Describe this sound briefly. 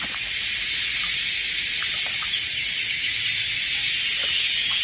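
Steady high-pitched chirring of insects in grass and brush.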